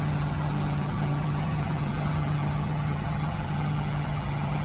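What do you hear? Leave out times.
Wood-Mizer LT40 Wide hydraulic bandsaw mill's engine running steadily while sawing a poplar log.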